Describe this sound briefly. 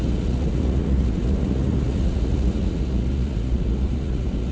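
Steady low rumble of wind noise on an action camera's microphone, from the airflow of a paraglider in flight.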